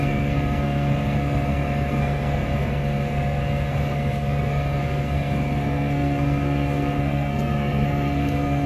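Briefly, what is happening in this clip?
Steady drone of an airliner's engines heard inside the cabin in flight, a low even rush with a constant hum under it.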